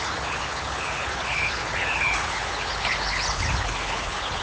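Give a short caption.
Small birds chirping and twittering over a steady low rumble of open-air ambience, with a few sharp knocks.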